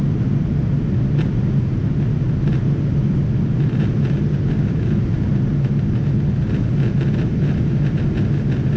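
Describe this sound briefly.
Steady low rumble inside a Boeing 787-9 cabin in flight: engine and airflow noise heard from a window seat.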